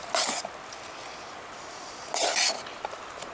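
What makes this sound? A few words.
cooking pot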